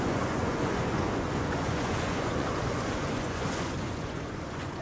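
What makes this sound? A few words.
ocean waves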